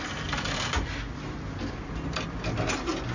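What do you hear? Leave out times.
Throttle levers on a derelict airliner's throttle quadrant pushed back and forth by hand, giving scattered metal clicks and clunks.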